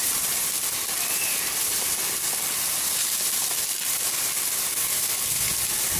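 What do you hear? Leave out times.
Raw ground-beef burger patties sizzling on a hot barbecue grill over open flames: a steady hiss with a few sharp crackles and pops.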